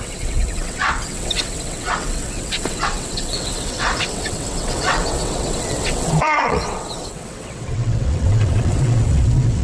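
A series of short, sharp animal calls, then a loud baboon alarm bark falling in pitch about six seconds in, raised because predators have been spotted. A low steady drone sets in near the end.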